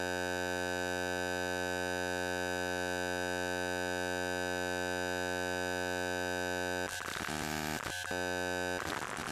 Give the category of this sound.
Soundscapes > Other